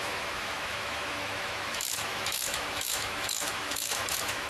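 Hand ratchet wrench clicking in short back-and-forth strokes, starting about two seconds in, as it snugs the connecting-rod cap nuts on a Chevy 454 big-block before torquing.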